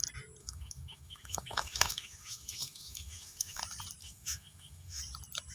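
Baby macaque faintly chewing and biting its food, in scattered small clicks and crackles.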